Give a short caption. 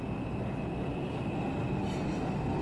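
New York City Subway 4 train running along the platform close by.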